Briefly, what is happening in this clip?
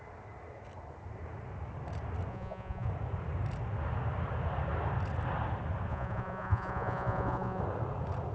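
Airliner passing close by.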